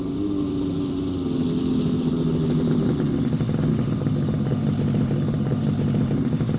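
Suzuki sport motorcycle's engine idling steadily, with crickets chirping faintly.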